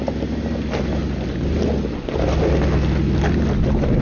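Mercedes-Benz G-Class V8 engine running at low revs as the SUV crawls down a steep gravel slope, its note rising a little about two seconds in, with the tyres crunching and popping over loose stones.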